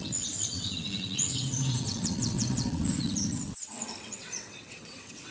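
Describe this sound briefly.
Small birds chirping and trilling, with quick repeated trill notes.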